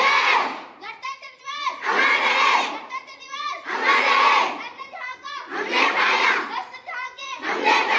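A group of schoolchildren shouting slogans in unison, call-and-response: one voice calls a line and the group shouts the answer back. This happens about five times, roughly every two seconds.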